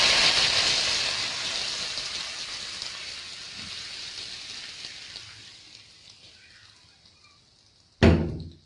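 Hot tadka, oil fried with garlic and cumin seeds, sizzling as it hits cold yogurt raita. The hiss fades away gradually over several seconds, and a short thump comes near the end.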